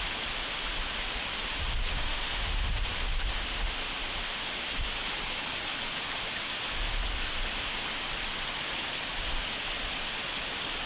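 Steady outdoor hiss with low wind rumble on the microphone, coming in gusts about two seconds in and again around seven seconds.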